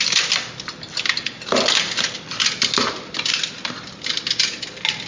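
A spatula scraping thick banana bread batter out of a bowl into a parchment-lined loaf pan, with the parchment paper crinkling: a string of short, irregular scrapes and rustles with a couple of sharper ticks.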